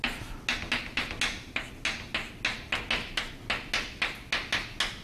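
Chalk on a chalkboard while a row of ones, minus signs and commas is written: a quick series of sharp chalk taps, about three or four a second.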